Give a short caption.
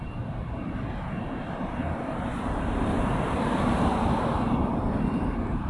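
City traffic ambience: a steady low rumble and distant traffic hum.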